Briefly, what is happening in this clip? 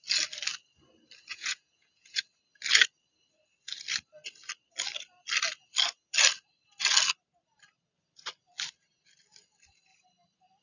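A small trowel scraping and pressing cement grout into a crack in a concrete floor, in short irregular strokes with a few brief pauses.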